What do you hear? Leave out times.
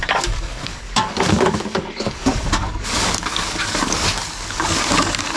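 Glass bottles and jars clinking and knocking against each other as they are handled and sorted, in a continual busy clatter.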